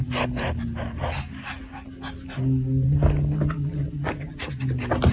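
A Pomeranian panting quickly, about four breaths a second, pausing about one and a half seconds in and starting again; the panting is a sign of stress from the thunderstorm. A low steady tone comes and goes under it.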